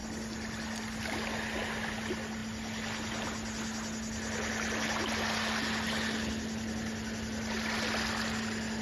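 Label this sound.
waves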